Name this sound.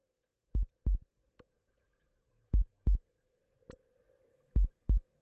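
heartbeat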